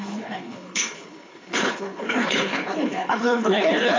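Dishes, glasses and cutlery clinking on a crowded dinner table, with a sharp clink about a second in and more clinks from about halfway, under people's voices.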